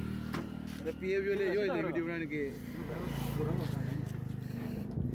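Tractor diesel engine idling steadily, with a man talking over it briefly; the engine sound cuts off about five seconds in.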